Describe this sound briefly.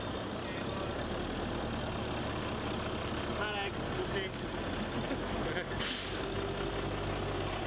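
Steady road and engine noise of a moving motor vehicle.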